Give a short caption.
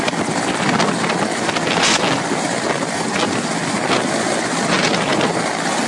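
Mil Mi-17 military transport helicopter running close by, its twin turboshaft engines whining and its main rotor beating in a loud, steady roar, with rotor downwash buffeting the microphone. A few brief crackles stand out at intervals.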